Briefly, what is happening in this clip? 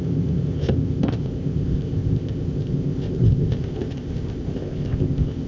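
Suzuki outboard engine running steadily with a low, even hum.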